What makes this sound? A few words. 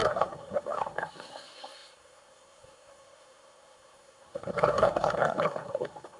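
underwater bubbles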